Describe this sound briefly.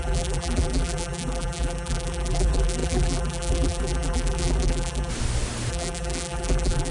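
Scattered light clicks and small knocks of a computer mouse being clicked and moved on a desk while drawing.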